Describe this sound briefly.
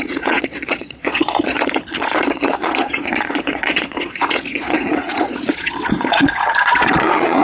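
Close-miked binaural eating sounds: chewing pesto pasta, with wet, sticky mouth sounds and a steady stream of small clicks throughout.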